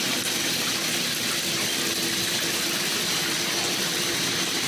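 Water from a tap or shower running steadily into a bathtub, an even hiss.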